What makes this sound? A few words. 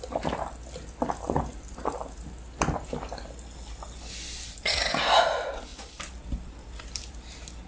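eating chicken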